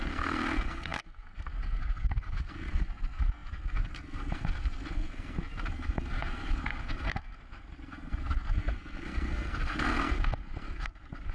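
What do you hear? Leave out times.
Dirt bike engine revving up and falling back again and again as it is ridden hard along a rough trail, with rattling and clattering from the bike over bumps.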